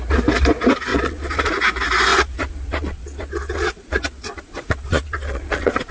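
Jute twine scraping and rustling against corrugated cardboard as it is pulled through holes in a cardboard box, with small taps and handling noises on the box and a longer scrape about one and a half seconds in.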